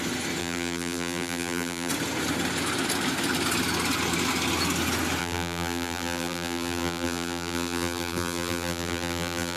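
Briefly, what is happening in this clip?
Kubota DC-105 rice combine harvester running steadily under load as it cuts and threshes rice.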